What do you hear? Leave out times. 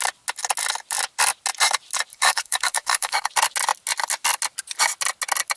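1928 Olivetti M20 typewriter typing.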